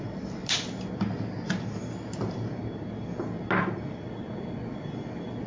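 Two sharp clicks about three seconds apart, with a few fainter ticks between, from small cosmetic items being handled; the second comes as a round compact mirror is picked up and held open.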